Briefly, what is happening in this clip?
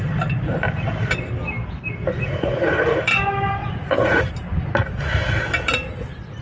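Hands-on food preparation with a stainless steel bowl and a wooden chopping board: scattered sharp knocks, taps and clinks as the mixture is worked in the bowl and chopped nuts are handled on the board.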